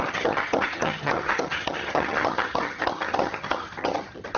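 A small audience applauding, many hands clapping irregularly, dying away near the end.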